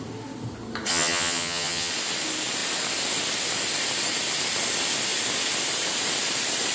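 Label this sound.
pressure cooker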